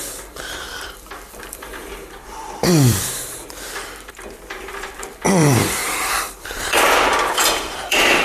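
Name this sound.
grunting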